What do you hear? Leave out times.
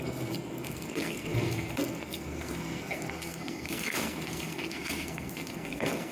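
Steel ladle stirring Dalda into thick rava kesari in a steel pan. The ladle makes irregular scrapes and clicks against the pan.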